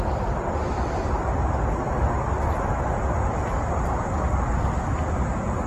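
Steady outdoor background noise: an even low rumble with a faint high hiss above it and no distinct events.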